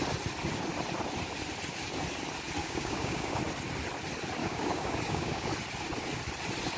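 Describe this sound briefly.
Surf washing up a sandy beach in small breaking waves, with wind noise on the microphone.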